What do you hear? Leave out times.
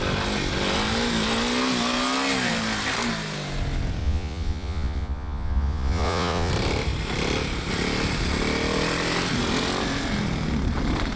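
Dirt bike engine revving up and falling back again and again while it is ridden on its back wheel.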